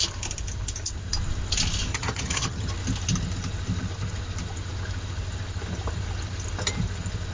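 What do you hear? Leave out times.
A beef croquette deep-frying in a deep fryer's oil: a steady bubbling hiss full of sharp crackles and pops.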